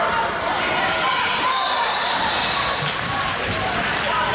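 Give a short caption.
Spectators talking and calling out in a large gym, with a basketball bouncing on the hardwood court.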